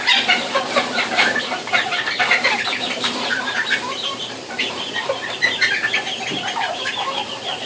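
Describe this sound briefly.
Serama bantam chickens clucking and chirping in a dense, continuous stream of short calls, with brief wing flapping mixed in.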